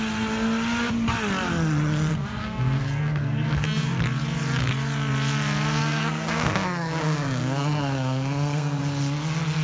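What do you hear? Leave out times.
Wreck-race cars (old scrap cars) racing on a dirt track, engines revving up and down, their pitch repeatedly rising and falling as the drivers work the throttle and gears.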